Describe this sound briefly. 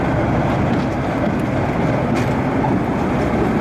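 Class 47 diesel locomotive D1842 with its Sulzer twin-bank engine running steadily as it draws slowly past at close range. The wheels click over rail joints.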